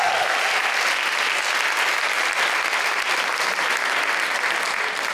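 Audience applauding, with a shout carrying over the clapping at the very start; the clapping dies away near the end.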